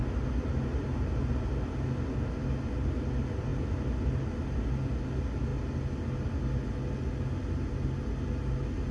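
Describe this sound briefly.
Loud, steady low-pitched noise inside a jet aircraft's cabin in flight, from its engines and airflow.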